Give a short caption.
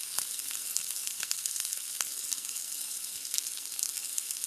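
Dough sticks deep-frying in hot oil in an aluminium pan: after a couple of short bursts, a loud, steady sizzle.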